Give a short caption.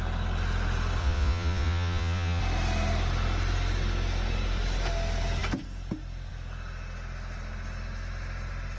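Compact tractor's engine running steadily while it carries a log in its front grapple.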